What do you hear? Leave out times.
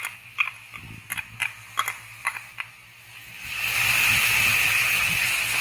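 Chicken pieces frying in hot oil in a karahi.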